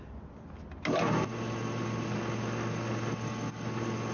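Drill press switched on about a second in, its motor coming up to speed and then running steadily.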